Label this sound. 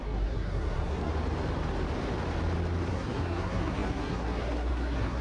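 car in floodwater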